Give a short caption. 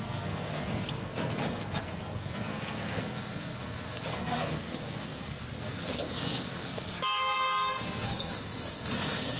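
City street traffic: the steady din of engines and tyres.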